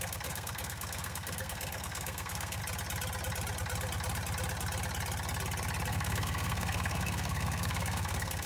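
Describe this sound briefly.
Ford 555's diesel engine idling steadily, freshly rebuilt and not yet up to temperature.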